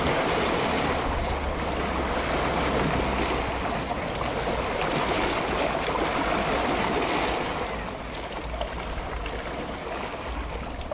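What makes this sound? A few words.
ocean waves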